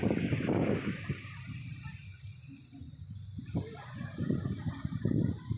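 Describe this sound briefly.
Small waves washing onto a sandy beach among boulders, with wind on the microphone rising and falling in uneven surges.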